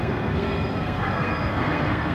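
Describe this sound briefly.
Steady mechanical drone with a faint, steady high-pitched whine running through it.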